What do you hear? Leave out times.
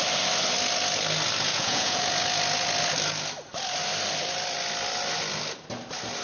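Power tool running in long runs, a steady whine over a loud hiss.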